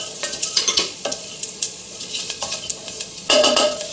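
Cumin seeds and whole spices sizzling in hot ghee in a stainless steel pressure cooker, with scattered crackles and a wooden spatula stirring and scraping the pot. About three and a half seconds in there is a brief louder clatter of the spatula against the metal pot.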